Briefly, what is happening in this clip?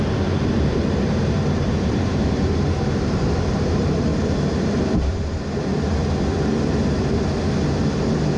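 The EA-18G Growler's twin General Electric F414 turbofan engines running steadily on deck, heard from inside the cockpit as a loud, even roar over a low hum.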